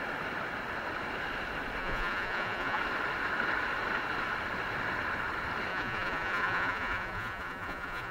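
Rushing whitewater of a river rapid heard from a kayak being paddled through it: a steady rush of water, swelling slightly around the middle, with the paddle dipping into the water.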